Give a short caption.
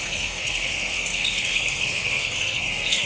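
Steady, dense chorus of peeping from a house full of 12-day-old broiler chicks.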